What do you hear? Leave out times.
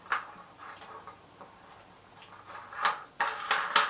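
Lampshade being fitted onto a table lamp by hand: scattered light clicks and knocks.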